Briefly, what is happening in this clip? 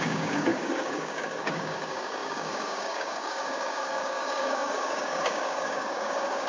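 Yanmar ViO70 mini excavator's diesel engine running steadily under load while it digs mud, with a few light clanks scattered through.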